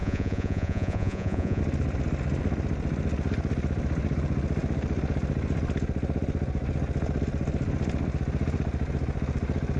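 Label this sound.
dirt bike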